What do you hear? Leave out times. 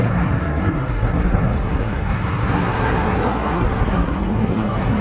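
Steady rush of wind over a GoPro HERO9's microphone on a moving road bike, with passing traffic swelling and fading several times.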